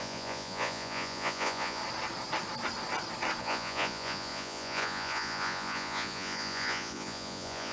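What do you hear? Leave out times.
Steady hissing from a handheld heat tool passed back and forth over a wet acrylic pour painting, with scattered faint ticks.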